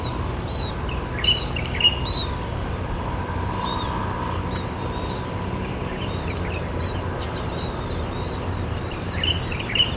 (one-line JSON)
{"title": "南榮里, Taitung City - Birds singing", "date": "2014-09-08 06:53:00", "description": "Birds singing, Traffic Sound\nZoom H2n MS+XY", "latitude": "22.79", "longitude": "121.14", "altitude": "33", "timezone": "Asia/Taipei"}